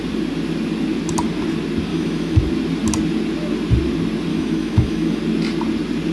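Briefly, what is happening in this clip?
A few faint computer mouse clicks over a steady low room hum, with several soft low thumps.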